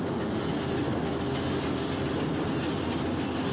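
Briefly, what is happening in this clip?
Mill machinery running steadily and loudly: a continuous mechanical clatter with a constant hum under it.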